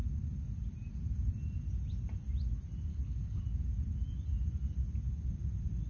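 Steady high-pitched insect drone with a few short, faint bird chirps, over a low, noisy rumble.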